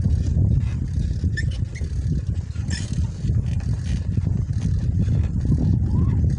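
Wind buffeting the microphone and tyre rumble from a bicycle rolling along a concrete road, a steady low rumble throughout. A short sharp click sounds about three seconds in.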